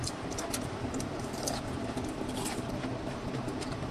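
Close-up chewing of corn on the cob: many small, sharp wet mouth clicks and smacks, irregularly spaced, over a steady low hum.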